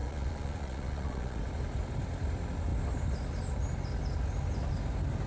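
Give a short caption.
A motor vehicle driving steadily, a continuous low engine and road rumble.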